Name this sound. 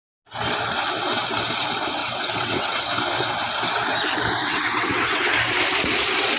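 water outlet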